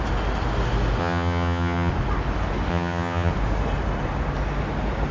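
Distant city traffic: a steady low rumble and hum of road noise.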